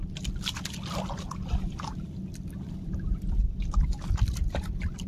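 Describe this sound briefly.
Seawater splashing and trickling around a small fishing boat, with scattered small splashes over a steady low rumble.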